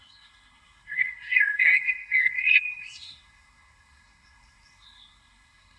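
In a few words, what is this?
bird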